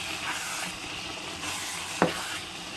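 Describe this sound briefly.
Thick cabbage-and-mutton curry sizzling steadily in a pot while a wooden spoon stirs through it.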